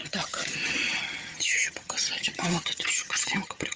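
A woman whispering softly under her breath, with a few short voiced syllables mixed in.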